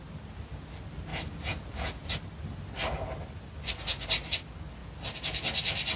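Marker nib scratching on toothy cartridge paper in short colouring strokes. There are a few scattered strokes at first, then a fast run of back-and-forth strokes over the last second or so.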